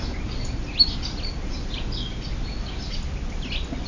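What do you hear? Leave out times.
Small birds chirping and twittering in many short, irregular calls, over a steady low background rumble.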